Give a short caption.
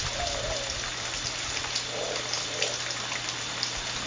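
Steady outdoor background hiss with scattered light ticks and patter over a low steady hum.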